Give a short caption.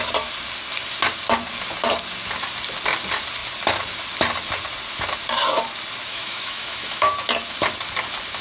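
Sliced onions sizzling in hot oil, being fried towards golden brown.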